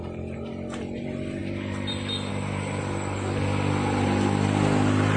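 A motor vehicle's engine approaching, its even drone growing steadily louder toward the end as it draws near.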